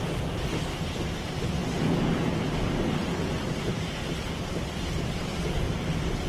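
Steady rush of hurricane wind and rain around a moving car, mixed with tyre noise on the wet road, heard from inside the car.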